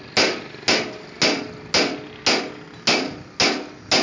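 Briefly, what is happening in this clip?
Hand hammer striking a steel sheet laid over a steel rail, bending it into a curved concrete-mixer drum panel.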